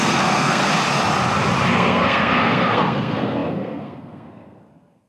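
Jet airliner taking off at close range: loud, steady jet engine noise that fades away over the second half.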